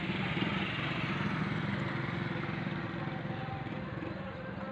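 A small engine running steadily with a fast, even pulse, slowly getting quieter.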